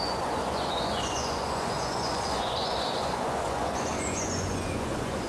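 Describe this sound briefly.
Woodland birds singing: many short chirps and warbling phrases from several birds over a faint steady background hiss.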